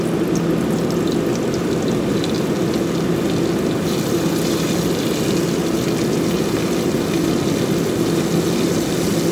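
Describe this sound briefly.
Floured chicken pieces deep-frying in hot vegetable oil in a pot.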